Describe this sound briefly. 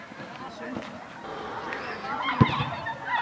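Birds calling outdoors.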